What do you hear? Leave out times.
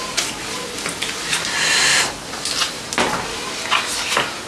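Soft rustles and a few light clicks and taps from a leather sport sandal being handled and shifted about on the floor.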